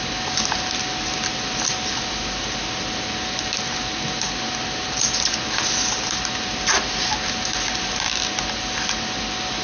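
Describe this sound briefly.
Fingertips tapping and rubbing on the paper pages of a notebook and on a photo print mounted in it: scattered light taps.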